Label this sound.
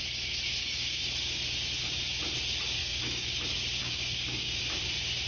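hiss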